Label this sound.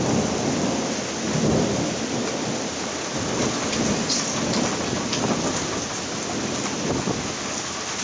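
thunder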